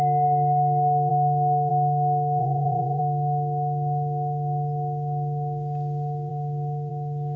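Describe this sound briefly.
Large Japanese standing bells (bowl-shaped temple bells) ringing on with a deep, slowly pulsing hum.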